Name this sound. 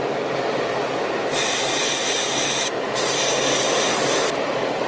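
airbrush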